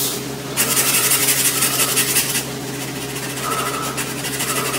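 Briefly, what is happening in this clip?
A black felt-tip marker scratching faintly on paper as it colours in small stripes, in short runs of strokes with brief pauses between them.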